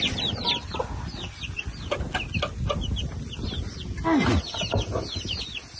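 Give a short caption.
Birds chirping in quick runs of short, high, falling notes.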